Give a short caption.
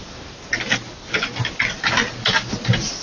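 Typing on a computer keyboard: short, irregular keystroke clicks in uneven runs.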